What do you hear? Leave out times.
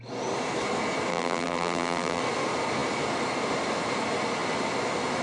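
Tineco Pure One Station's auto-empty dust base running its self-empty cycle, a steady rush of suction air pulling the overfilled dustbin's hair and dust down into the base.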